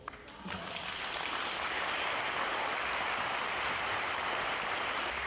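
Audience applauding: dense clapping that starts about half a second in and holds steady.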